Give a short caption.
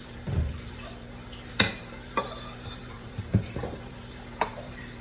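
Pancake frying in oil under a glass pan lid.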